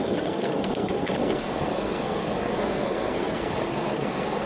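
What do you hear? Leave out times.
Wood fire burning.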